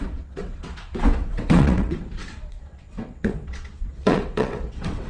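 Irregular knocks and thumps as a plastic bucket and metal pans are handled and set down on wooden floorboards, mixed with footsteps on the boards. The loudest thump comes a little under two seconds in.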